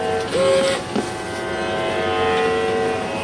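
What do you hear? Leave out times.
Electromagnetic emissions of a street parking-ticket machine picked up by a hand-held copper-wire loop antenna.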